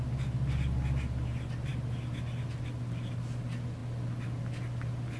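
A pen nib scratching across paper in many short strokes as words are handwritten, over a steady low hum.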